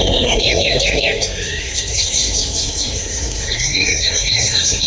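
Songbirds chirping: many quick downward-sweeping chirps, a fast trill at the start, and a run of evenly spaced short notes near the end. A low steady noise underneath fades out about one and a half seconds in.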